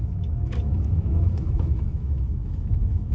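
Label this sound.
car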